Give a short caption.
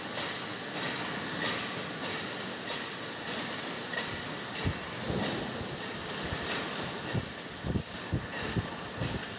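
Steel strip mill line running, winding thin cold-rolled steel strip onto a spinning coil: a steady loud mechanical clatter and hiss.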